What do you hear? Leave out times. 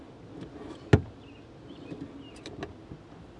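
Hand parking-brake lever of a 1996 Ford Mustang being worked.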